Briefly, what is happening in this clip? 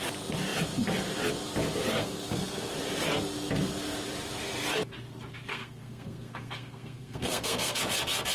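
Plastic spreader scraping body filler onto a primed steel firewall in irregular scrapes and taps.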